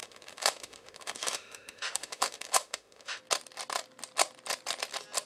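Rubik's cube layers being turned fast in a speedsolve: quick, irregular plastic clicks and clacks, several a second.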